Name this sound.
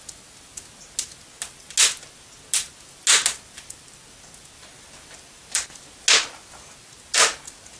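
fire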